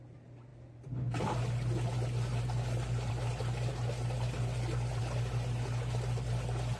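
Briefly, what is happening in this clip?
Praxis Twin Tub semi-automatic washer's wash tub agitating water on the delicate setting.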